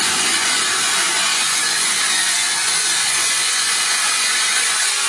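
Handheld electric circular saw running steadily and cutting lengthwise through a piece of hardwood.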